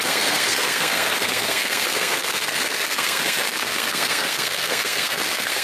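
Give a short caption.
Heavy downpour: a steady hiss of rain pouring onto roofs, foliage and standing water on the ground.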